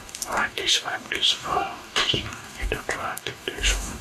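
A man whispering in short breathy phrases, with small sharp clicks between them.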